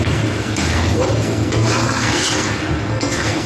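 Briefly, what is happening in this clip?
Metal spatula stirring and scraping chicken pieces in onion, ginger-garlic and tomato paste around a metal kadai, in repeated strokes with a soft frying sizzle and occasional sharp clinks of metal on the pan.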